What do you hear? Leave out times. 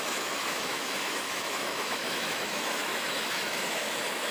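Freight train cars rolling past close by: a steady, loud rush and rattle of steel wheels on the rails.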